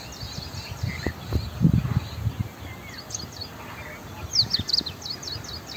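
Small birds chirping, with a quick run of short high chirps about two-thirds of the way in, over an uneven low rumble of outdoor noise.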